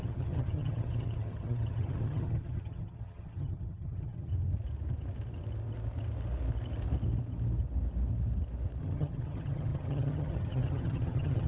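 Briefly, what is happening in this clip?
A car driving along, with steady engine and road noise and a strong low rumble throughout.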